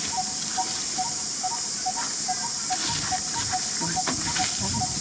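Outdoor ambience: a steady high hiss with a short piping call repeated about two to three times a second, alternating between two close pitches.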